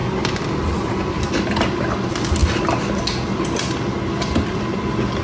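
A dog moving about at a table makes faint, scattered light clicks and ticks, over a low steady room hum.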